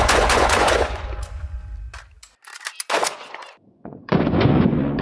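Rapid rifle fire from a Zbroyar Z-15, a 5.56 mm AR-15-pattern rifle. A fast string of shots tapers off about half a second in, a single shot comes near the middle, and another quick string of shots starts near the end.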